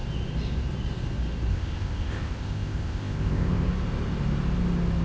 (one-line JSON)
{"title": "No., Fuqun Street, Xiangshan District, Hsinchu City, Taiwan - Summer Sunrise", "date": "2019-07-21 05:18:00", "description": "At daybreak, birds call from various distances away, within the Fuqun Gardens community. Recorded from the front porch. Stereo mics (Audiotalaia-Primo ECM 172), recorded via Olympus LS-10.", "latitude": "24.77", "longitude": "120.96", "altitude": "72", "timezone": "Asia/Taipei"}